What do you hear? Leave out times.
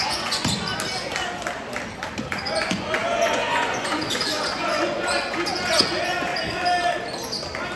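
Basketball game in a large echoing gym: a ball dribbling on the hardwood court and a steady hubbub of spectators' and players' voices.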